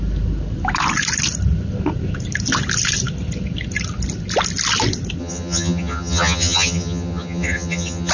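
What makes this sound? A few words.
water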